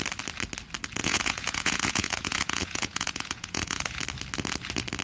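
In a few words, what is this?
fireworks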